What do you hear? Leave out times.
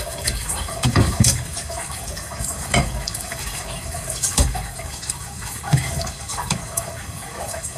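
Chopsticks tapping and clicking against a ceramic plate while picking through stir-fried pak choy: scattered light clicks.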